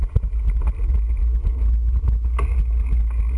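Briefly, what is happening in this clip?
Mountain bike running fast over a dirt trail: a steady low wind rumble on the microphone, with frequent clicks and rattles as the bike jolts over bumps and roots.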